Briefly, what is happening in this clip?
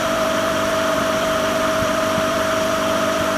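Small 15 hp outboard motor running at a steady cruising speed, with a constant high whine over a steady rush of noise.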